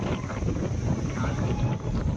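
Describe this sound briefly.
Waterfall pouring into a pool, a steady heavy rush of water with wind buffeting the microphone.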